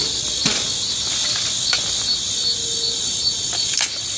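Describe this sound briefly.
Insects chirring steadily at a high pitch.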